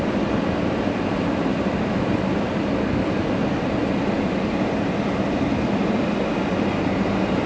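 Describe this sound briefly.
Steady running noise of a car driven slowly, heard from inside: engine and tyre noise with no change through the stretch.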